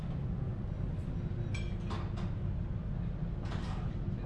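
Steady low drone of the ferry's engines, with a faint steady hum over it and a few short clinks of tableware.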